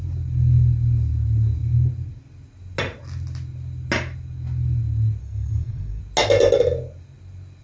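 Glass pot lid lifted off a simmering pot and set aside, with two sharp clinks of glass on metal about three and four seconds in and a louder, longer clatter about six and a half seconds in, over the low steady rumble of the gas burner.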